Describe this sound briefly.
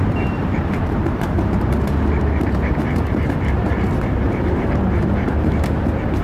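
Mallard ducks quacking while two drakes fight, over a steady low rumble.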